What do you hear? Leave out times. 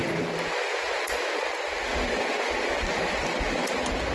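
A steady low hum.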